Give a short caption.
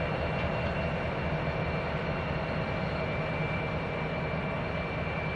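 Genesee & Wyoming Australia diesel locomotives running steadily as the grain train moves slowly.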